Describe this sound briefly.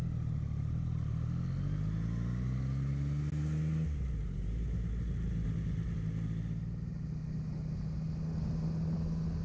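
Motorcycle engine heard from the bike while riding.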